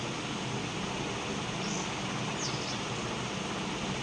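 Steady background room noise: an even hiss with a low hum underneath and no clear events.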